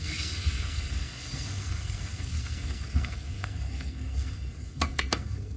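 Batter sizzling as it is ladled into a hot cast-iron waffle mold over charcoal, loudest at first and dying down. A few sharp clicks come about five seconds in, over a steady low rumble.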